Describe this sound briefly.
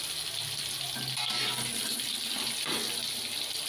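Sliced galangal and ginger frying in oil in a wok: a steady sizzle broken by frequent sharp crackles and pops.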